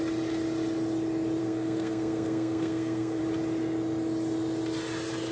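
Shop vac motor running steadily with a constant whine and rush of air, its hose sucking spotted lanternflies off a tree trunk.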